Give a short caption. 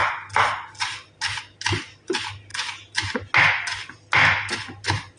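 Knife dicing a tomato on a wooden cutting board.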